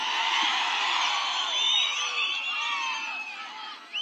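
Rally crowd cheering and whooping, many voices overlapping. It dies away toward the end.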